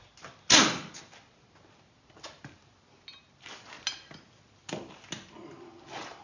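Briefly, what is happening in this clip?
Metal parts being handled under a zero-turn mower deck while a new mower blade and its bolts are fitted: scattered knocks and clatters.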